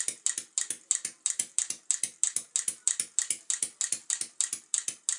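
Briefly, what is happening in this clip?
Small 3D-printed diaphragm air engine running on compressed air, giving a rapid, even train of sharp clicking puffs as its valve lets each burst of air through.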